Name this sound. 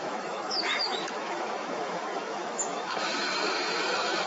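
bird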